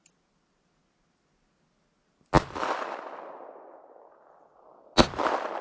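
Two shots from a .22 LR pocket pistol firing CCI Stinger and Mini Mag hollow points, the first about two and a half seconds in and the second about five seconds in. Each sharp report trails off in a long fading echo.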